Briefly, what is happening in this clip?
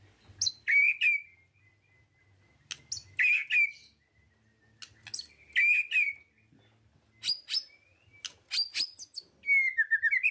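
White-rumped shama (murai batu) singing in full voice: bursts of quick sweeping whistled notes mixed with sharp clicks, broken by short pauses.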